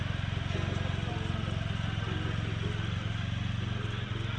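A car engine idling steadily, with a fast even pulse and no revving.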